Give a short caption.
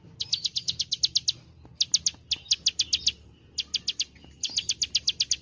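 Plain prinia (prenjak sawah) giving its dry 'klik klik' call.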